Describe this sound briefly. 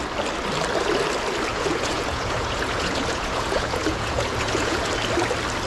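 A fast, rocky mountain stream rushing steadily.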